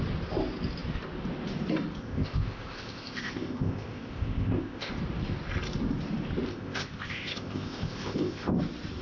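Water spraying from a hose nozzle onto a Lely robotic milker's teat cups and arm as they are washed down, with scattered knocks as the cups are handled.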